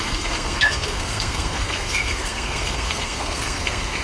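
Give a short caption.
Steady rain falling and pattering on surfaces.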